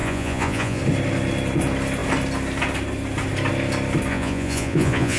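Hands kneading and smearing (fraisage) a buttery shortbread dough against a table top: soft, irregular knocks about every half second to second as the heels of the hands press down, over a steady low hum. The sound drops out for an instant near the end.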